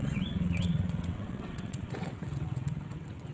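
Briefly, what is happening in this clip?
Small twig fire crackling with scattered faint clicks under a banana leaf held over the flames to wilt it.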